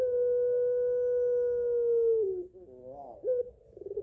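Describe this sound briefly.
Ringneck dove (puter pelung) giving two long drawn-out coos.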